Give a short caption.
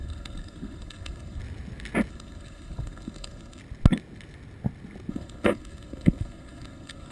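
Underwater sound: scattered sharp clicks and short dull knocks at irregular intervals over a faint watery background.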